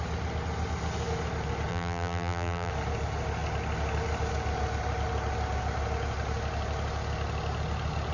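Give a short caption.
Tractor diesel engine running steadily at constant speed while driving a crop thresher as straw is fed in, the engine's fast even pulsing and the thresher's steady hum blended together.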